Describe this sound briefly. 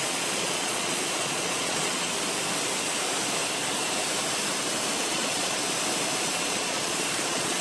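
Steady rushing machine noise with a faint high whine, unchanging throughout, typical of a CNC router and its extraction running in the shop.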